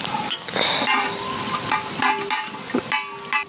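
A metal ladle stirring in a metal cooking pan, knocking against the pan about ten times at irregular intervals. Each knock leaves a short metallic ring, over a light hiss.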